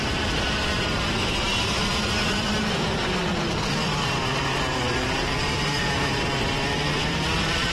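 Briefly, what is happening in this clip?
Two-stroke Tag Cadet kart engine running hard at racing speed, very loud.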